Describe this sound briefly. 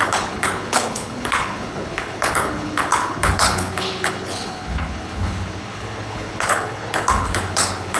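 Table tennis rally.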